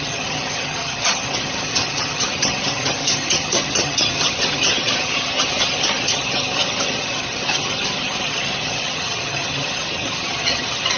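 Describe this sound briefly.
A fork beating eggs and sugar in a ceramic plate.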